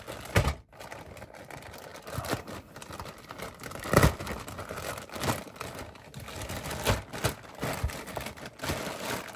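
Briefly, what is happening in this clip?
Thin plastic parts bag from a model kit crinkling and crackling as it is handled and pulled open, with a number of sharper clicks and snaps along the way.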